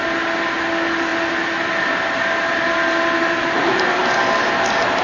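STILL electric forklift running as it manoeuvres: a steady whine made of several tones, which shifts a little about three and a half seconds in. A few light clicks follow near the end.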